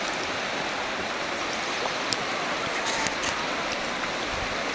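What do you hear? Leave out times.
River rapids: whitewater churning over rocks with a steady rushing noise that does not let up.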